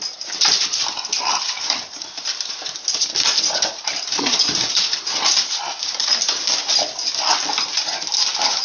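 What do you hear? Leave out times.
Two English bulldogs scrambling after a laser dot on a hardwood floor: a steady patter of claws clicking and scraping on the boards, with the dogs' own vocal noises now and then.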